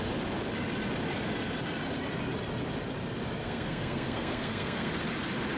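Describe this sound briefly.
A long train of CSX coal hopper cars rolling past close by at speed: a steady, loud rumble and clickety-clack of steel wheels over the rail joints, with a faint steady whine running through it.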